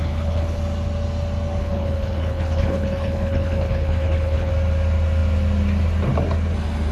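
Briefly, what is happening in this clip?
Heavy diesel earthmoving machinery running: a deep, steady engine drone that eases off and picks up again a few times.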